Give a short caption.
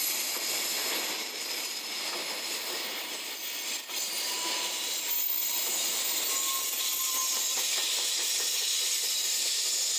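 Wheels of a long container freight train's flatcars rolling over the rails, a steady loud hissing rumble as the wagons pass.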